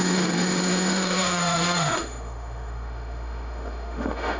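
Traxxas T-Maxx RC truck's nitro engine idling steadily, then cutting off abruptly about two seconds in.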